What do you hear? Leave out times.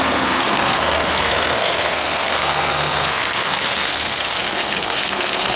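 Mineral spring water pouring in thin jets from an iron-stained standpipe and splashing steadily onto wet stones below.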